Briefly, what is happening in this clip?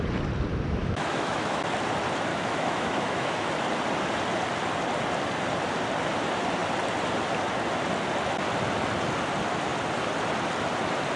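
Steady rush of fast-flowing river water.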